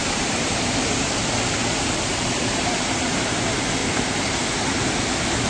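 Steady rush of flowing water, an even hiss with no breaks or changes.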